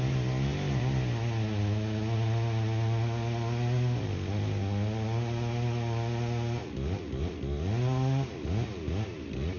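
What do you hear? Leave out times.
Chainsaw cutting into a standing tree for a directional felling cut, its engine speed rising and falling over and over as it bites and clears in the wood. A John Deere compact track loader's engine runs alongside.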